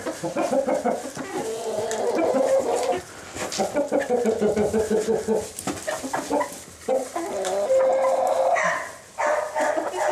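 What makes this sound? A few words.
chicken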